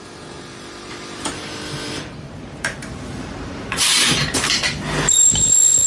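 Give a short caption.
Carbon granule filling and ultrasonic welding machine running through its cycle: a low steady hum.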